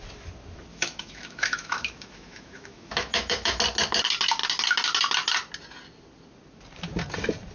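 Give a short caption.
Kitchen food-prep sounds.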